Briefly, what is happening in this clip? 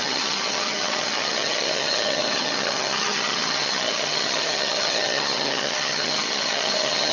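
Shark Infinity bagless upright vacuum switched on.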